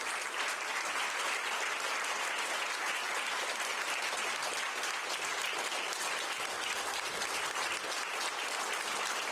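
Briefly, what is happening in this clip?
A lecture-hall audience applauding: long, steady clapping from a standing crowd.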